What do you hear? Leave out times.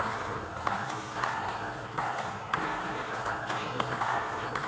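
Table tennis balls being hit back and forth, a series of sharp, irregular clicks of ball on paddle and tabletop, over a steady background hiss.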